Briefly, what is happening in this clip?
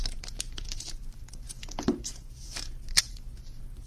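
Crinkling and rustling of thin plastic with many small clicks as baseball cards in clear plastic holders are handled.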